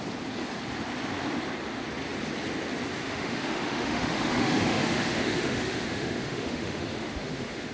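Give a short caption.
Small Mediterranean waves breaking and washing up a sandy beach.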